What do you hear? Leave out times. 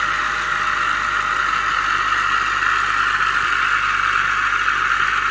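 The 2002 Mitsubishi Galant's 2.4-litre inline-four engine running steadily, heard up close at the front of the engine with the crankshaft pulley and accessory belt spinning.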